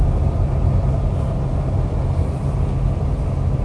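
Steady low rumble of a Chevrolet Camaro's engine and tyres, heard from inside the cabin as the car drives slowly on a snow-covered road.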